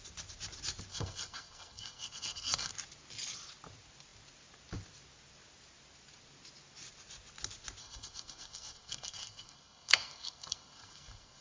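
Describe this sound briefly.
A serrated knife peeling a raw kohlrabi: repeated scraping and slicing as the blade cuts through the tough skin, with a few sharp clicks among the strokes.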